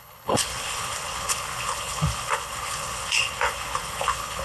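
Ground beef sizzling in a frying pan while a wooden spoon stirs it, starting about half a second in, with a few sharp clicks and scrapes of the spoon against the pan.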